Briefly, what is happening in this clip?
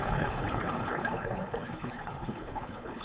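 Underwater scuba breathing through a diving regulator.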